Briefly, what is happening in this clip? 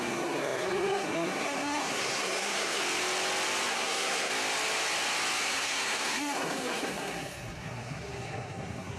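Twin-turbocharged aluminum 5.3 L LS V8 in a Lexus IS300 making a full-throttle dyno pull at about 17 psi of boost.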